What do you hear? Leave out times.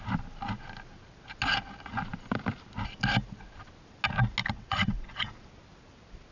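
Baby striped skunks nosing, pawing and brushing their fur against the camera housing.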